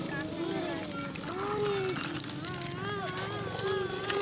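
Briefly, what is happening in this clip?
A child's voice making long, wavering vocal engine noises while playing with a toy excavator, the pitch rising and falling continuously.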